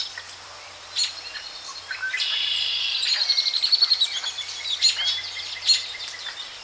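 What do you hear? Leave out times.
Several birds singing and calling.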